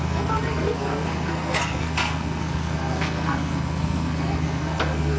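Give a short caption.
A vehicle engine running steadily at a low, even speed.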